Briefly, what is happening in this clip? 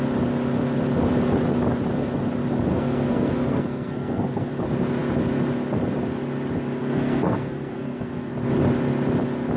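A Yamaha 50 hp outboard motor runs steadily at cruising speed. Its steady hum is mixed with the rush of the wake and wind on the microphone.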